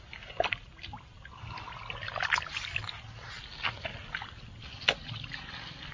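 Scattered small splashes and trickling of shallow water, as hands work through it, with short sharp sounds every second or so over a low steady rumble.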